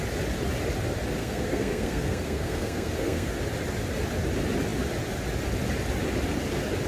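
Mountain stream water rushing steadily over boulders and a small cascade.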